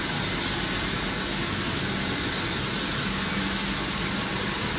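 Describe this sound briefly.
High-pressure wand of a Mark VII (WashTec) Aquaspray self-serve wash bay spraying water onto a car's bodywork: a steady hiss of spray, with a low steady hum beneath.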